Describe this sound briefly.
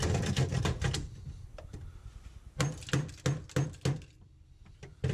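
Rapid, repeated strikes of a hand tool chipping dry-ice-frozen, tar-like sound deadening off a car's sheet-metal floor pan, knocking and clattering in several bursts with short pauses between them.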